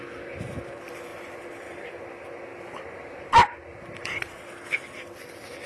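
A Jack Russell terrier barks once, loud and short, a little past halfway, followed by two quieter brief sounds. A faint steady hum runs underneath.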